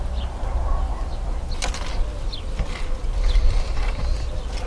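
Metal wire hooks clinking against hanging steel chains as they are hooked on: a few light, separate metallic clinks over a steady low rumble.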